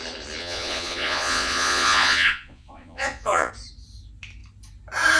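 Congo African grey parrot vocalising: a long, breathy, raspy sound lasting nearly three seconds, then two short chattering calls a couple of seconds apart.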